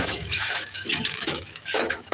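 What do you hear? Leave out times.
Small birds (dark-eyed junco, American goldfinches, sparrows) pecking through a platform feeder of mixed seed and peanuts.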